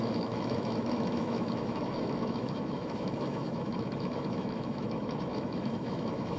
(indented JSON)
{
  "title": "Lithuania, Meiliunai, wind power plant",
  "date": "2011-12-10 11:40:00",
  "description": "small self-built wind power plant",
  "latitude": "56.02",
  "longitude": "24.80",
  "altitude": "65",
  "timezone": "Europe/Vilnius"
}